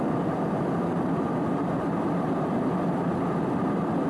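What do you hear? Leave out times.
Steady cabin noise of an Airbus A320-216 at cruise: an unchanging rush of airflow over the fuselage mixed with the drone of its CFM56 engines, with a faint steady tone above it.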